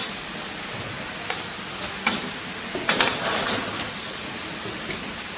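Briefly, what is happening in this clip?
A steel shaft and sprocket being slid and fitted into a bucket elevator's frame: a series of short metal knocks and scrapes over a steady background hiss.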